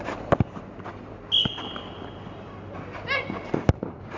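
Football kicks and bounces on an artificial-turf pitch: a couple of sharp thuds about half a second in and a sharp kick of the ball near the end, with a short shout between them.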